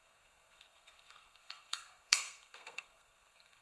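Sharp plastic clicks and knocks from handling a Nerf toy blaster and its clip-on tactical light. There are a few light clicks, then one louder click a little past halfway, and softer ones after it.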